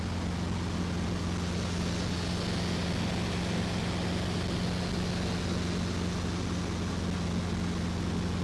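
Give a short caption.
Steady cabin drone of a Robinson R22 helicopter in cruising flight: the piston engine and rotors run at constant power, a low hum under an even rushing noise.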